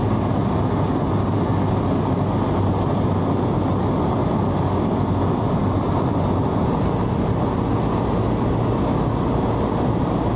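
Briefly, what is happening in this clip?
Westland Lysander's radial engine and propeller in steady flight, heard from inside the cockpit as a loud, unchanging drone.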